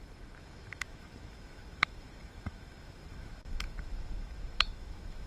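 Sparse raindrops ticking sharply on the camera at irregular intervals, over a low rumble of wind or handling that rises about three and a half seconds in.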